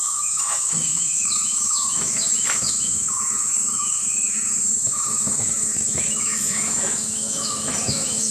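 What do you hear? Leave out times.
Tropical forest ambience: a steady high-pitched insect drone of crickets or cicadas, with many short, quick bird chirps scattered throughout.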